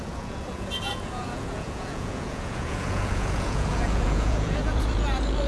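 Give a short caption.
Murmur of many men talking at once outdoors, with no single voice standing out.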